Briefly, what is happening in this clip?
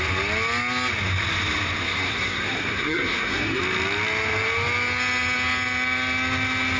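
Racing quad's engine heard from a camera mounted on the quad, revving up and falling back again and again through the corners with quick rising sweeps as it pulls through the gears.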